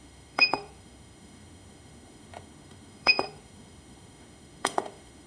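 Push-button control knob on a DIY UV lamp's timer clicked down and up three times. The first two presses each bring a short high beep.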